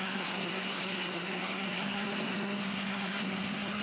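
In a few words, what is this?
tractor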